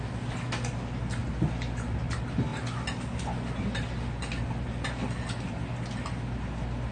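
Light, irregular clicks of wooden chopsticks against ceramic plates and dishes, several a second, over a steady low hum.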